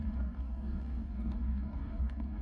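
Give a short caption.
Wind buffeting the microphone of a bike-mounted GoPro on a road bike riding at about 36 km/h: a loud, steady low rumble.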